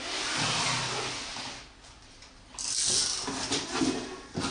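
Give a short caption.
Cardboard carton being opened: a blade hisses along the packing tape seam.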